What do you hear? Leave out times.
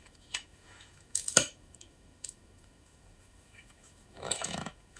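Scattered light clicks and taps of small plastic pots and decorations handled over a glass bowl.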